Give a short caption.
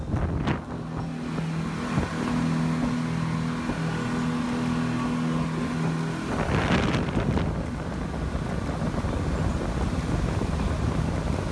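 Speedboat engine running at cruising speed with a steady low drone, over the rush of the boat's wake and wind buffeting the microphone.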